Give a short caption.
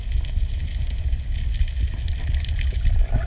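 Muffled underwater rumble of sea water around a submerged waterproof camera, with bubbling and splashing bursts.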